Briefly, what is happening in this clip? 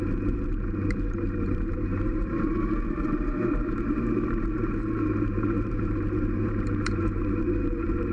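Motorcycle engine running steadily as the bike rides along a winding road, heard close up from on the bike.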